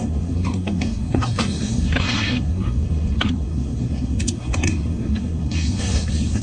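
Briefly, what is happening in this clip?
A person eating soup with a spoon: chewing, with small clicks of the spoon against the bowl, over a steady low hum.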